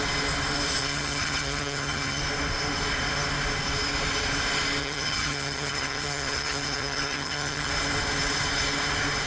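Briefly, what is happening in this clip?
Jet engines of F/A-18 Super Hornets running on a carrier flight deck as one taxis toward the catapult.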